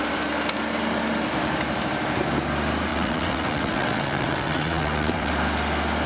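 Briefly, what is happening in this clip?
John Deere 1110D forwarder's six-cylinder diesel engine running under load as the machine climbs, its pitch shifting several times.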